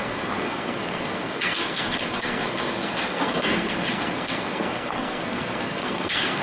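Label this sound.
dog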